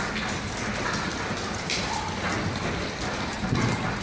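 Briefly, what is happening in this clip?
Water dripping and splashing onto a flooded floor: a steady dense patter like rain, with a few louder splashes.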